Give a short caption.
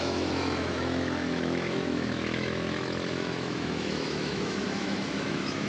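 A motor vehicle engine running steadily, its pitch drifting slowly down.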